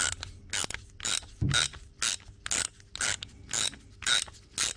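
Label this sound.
ratchet wrench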